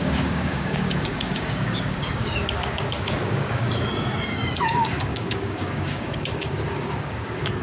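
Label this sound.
cat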